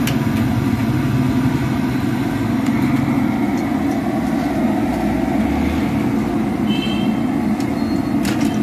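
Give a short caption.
Steady street noise of passing traffic, with a few brief clicks and knocks.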